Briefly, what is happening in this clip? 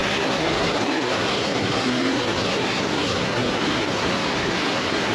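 Waterfall pouring, a loud, steady rush of falling water.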